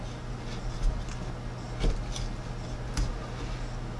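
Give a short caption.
Carving knife cutting into a wooden spoon blank: a few short, sharp clicks, irregularly spaced, as the blade is pressed in and small chips break away. A low steady hum runs underneath.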